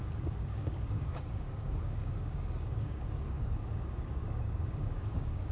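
Cabin noise inside a moving BMW car: a steady low rumble from the engine and tyres as it drives slowly.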